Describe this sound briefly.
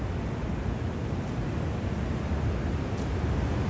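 Steady city background noise.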